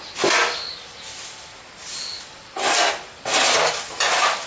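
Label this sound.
scraping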